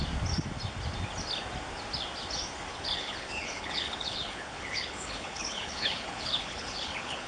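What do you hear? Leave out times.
Several songbirds singing outdoors.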